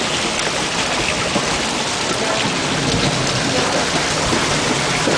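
Steady rush of a stream's running water, an even hiss with no pauses.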